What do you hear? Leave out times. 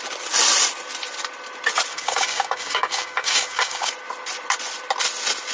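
Groceries being unpacked: paper shopping bags and plastic produce bags rustling and crinkling, with irregular knocks and clicks as bottles, jars and packages are set down on a wooden table.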